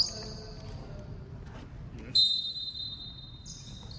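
Basketball game sounds in a gym: a ball bouncing on the hardwood court amid players' voices. About halfway through, a loud steady high whistle blast is held for over a second, the referee's whistle before the jump ball.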